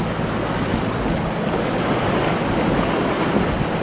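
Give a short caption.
Whitewater rapid rushing and splashing around a packraft, with wind buffeting the microphone.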